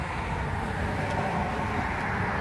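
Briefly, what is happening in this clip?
A road vehicle passing on the street.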